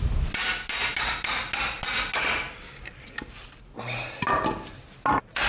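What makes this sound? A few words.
wood splitting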